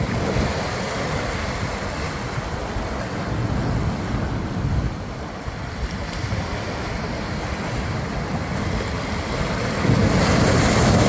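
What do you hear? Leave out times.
Ocean surf.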